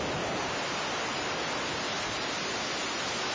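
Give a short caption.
Strong wind rushing over the microphone, a steady loud hiss.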